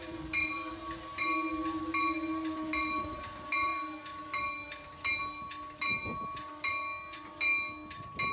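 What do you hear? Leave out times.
Connecticut commuter train passing close by the platform.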